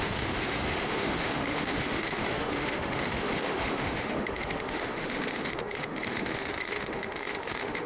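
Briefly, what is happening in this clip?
Steady rushing wind and road noise on a moving microphone, descending a mountain road at speed.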